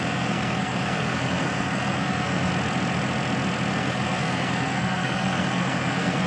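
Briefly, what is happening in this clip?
Fiat 480 tractor's three-cylinder diesel engine running steadily, powering a thresher that is being fed bundles of cut crop, the engine and threshing drum making a constant loud drone.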